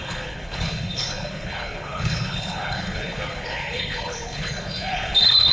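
Volleyball-gym ambience of players' voices and balls bouncing on the hard court, then a short, shrill referee's whistle blast near the end.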